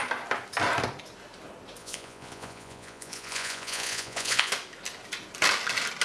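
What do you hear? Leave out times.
Handling noise from a TIG welding torch hose package being lifted, uncoiled and set down on a wooden workbench.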